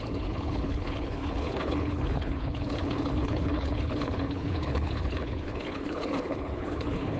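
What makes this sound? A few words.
mountain bike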